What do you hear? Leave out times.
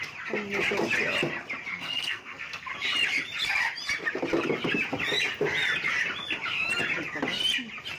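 A crowded flock of white broiler chickens squawking without pause, with bursts of wing flapping, as the birds are grabbed by hand and held by the legs: the alarm calls of chickens being caught.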